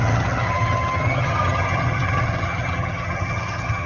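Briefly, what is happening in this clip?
Crawler tractor's engine running steadily under load as it pulls a plough.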